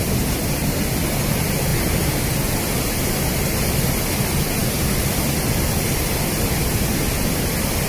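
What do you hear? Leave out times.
Steady rushing of a large waterfall, water pouring down one of the Iguazú Falls, an even noise heaviest in the low end.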